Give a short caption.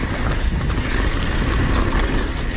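Wind rushing over an action-camera microphone and mountain bike tyres rolling over a dirt and gravel trail at speed, with the occasional click and rattle from the bike over bumps.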